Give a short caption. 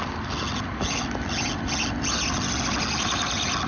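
Electric drive motors and gears of 1/24-scale Axial SCX24 RC crawlers whining as they climb a steep dirt hill. The whine comes and goes with bursts of throttle.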